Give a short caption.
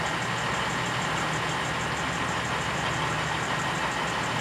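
V/Line VLocity diesel railcar idling steadily at the platform.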